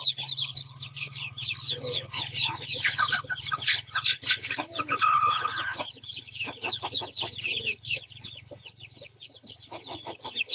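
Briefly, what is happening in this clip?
Flock of young chickens cheeping continuously in rapid high chirps.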